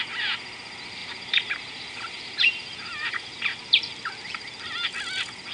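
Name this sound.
bird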